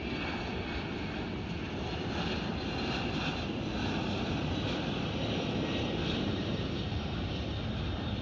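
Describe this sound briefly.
Boeing 767-200 freighter's twin turbofan engines at takeoff power as the jet climbs out.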